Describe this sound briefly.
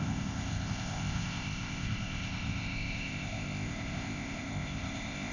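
Small engine of a power weeder running steadily under load as its rotary tines churn the soil.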